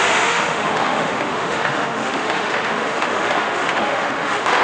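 Ice hockey game on the rink: skate blades scraping and carving the ice in a steady hiss, swelling louder near the start and again about four and a half seconds in, with a few faint clicks of sticks and puck.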